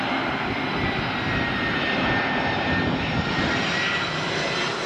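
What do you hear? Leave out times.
Airbus A320's twin CFM56 turbofans at approach power as the airliner descends on final and passes overhead.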